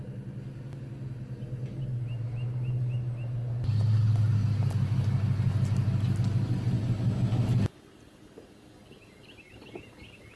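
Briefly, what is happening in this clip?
A vehicle's engine running and growing louder as it pulls up close.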